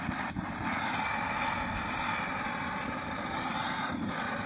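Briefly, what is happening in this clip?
Handheld gas blowtorch running with a steady rushing flame as it sears skewered meat on a grill.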